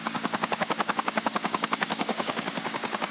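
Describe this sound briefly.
Two-bladed utility helicopter running close by, rotor turning: a steady high turbine whine over rotor wash noise, with a rapid rhythmic blade beat. The sound jumps in level a few times where the shots change.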